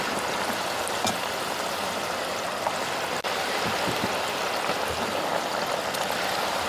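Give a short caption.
Battered bamboo shoot pieces deep-frying in a stainless steel pot of hot oil: a steady sizzle of bubbling oil with a few sharp pops.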